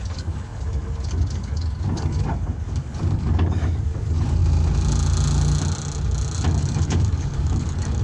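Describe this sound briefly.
Miniature-railway locomotive running along 12-inch gauge track: a steady low rumble with clicking from the wheels and rail joints.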